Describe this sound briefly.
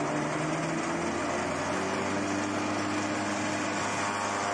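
Electric-motor-driven palm-frond shredder spinning up.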